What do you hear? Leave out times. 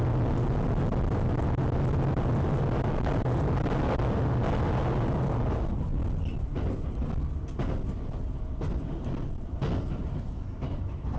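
Running noise of a 287 series limited express train heard from inside the passenger cabin: a loud, steady roar of wheels on rail while it runs through a tunnel.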